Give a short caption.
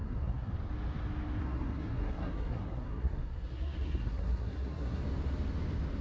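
Steady road and traffic noise from a car driving along a city avenue: a continuous low rumble of tyres and engine.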